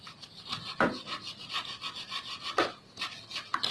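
A rubber eraser rubbing back and forth over the gold edge contacts of a desktop RAM module in faint repeated strokes, with two sharp clicks, one about a second in and one near three seconds. It is scrubbing off the carbon build-up on the contacts that is blamed for a PC that powers on but gives no display.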